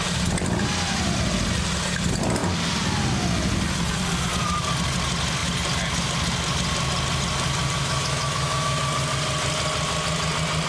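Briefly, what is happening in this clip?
Subaru EJ18 1.8-litre flat-four engine idling steadily through a catless exhaust with a glasspack resonator and a large muffler tip.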